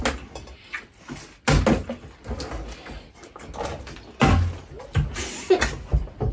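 A flipped bottle landing on a hard surface: two sharp knocks about three seconds apart, with lighter knocks and handling sounds between.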